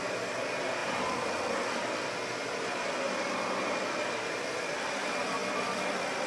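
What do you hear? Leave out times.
Dyson DC65 Animal upright vacuum cleaner switched on and run across carpet: a loud, steady motor and airflow noise with a high whine.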